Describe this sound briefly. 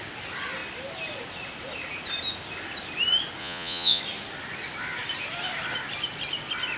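Oriental magpie-robin singing: a long, varied run of short, quick whistled notes, over a steady high-pitched hiss.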